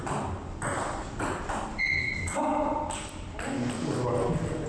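Table tennis ball clicking back and forth off the rackets and table in a fast rally, with a short high squeak about two seconds in.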